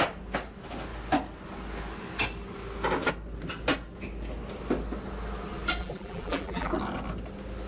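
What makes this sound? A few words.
excavator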